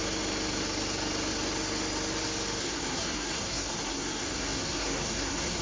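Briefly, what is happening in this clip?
Homemade band sawmill running steadily under load, its small petrol engine driving the band blade as it cuts along a spruce log.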